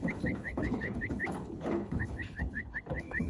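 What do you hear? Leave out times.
Cattle hooves knocking and stomping on the wooden chute and the floor of an aluminium stock trailer as heifers are loaded, with irregular thuds and clatter.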